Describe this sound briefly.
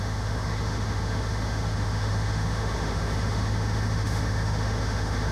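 3 hp sugarcane juice machine running, its motor and steel crushing rollers giving a steady mechanical hum.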